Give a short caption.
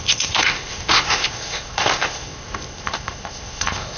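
Irregular small metal clicks and knocks from the parts of an aluminium Autolite 4100 four-barrel carburetor being handled and taken apart, with a few louder knocks among them.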